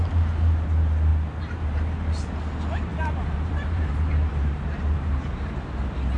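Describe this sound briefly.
Outdoor city-square ambience: a steady low rumble, with faint voices of passers-by.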